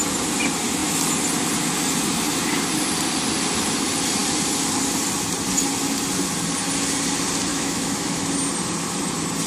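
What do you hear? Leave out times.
Hidromek HMK300LC-3 crawler excavator's diesel engine running steadily under work load, a continuous low drone with a broad rushing noise over it and small shifts in pitch now and then.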